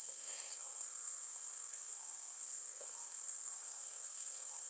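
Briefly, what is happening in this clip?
Steady high-pitched drone of insects in the bush, unbroken throughout.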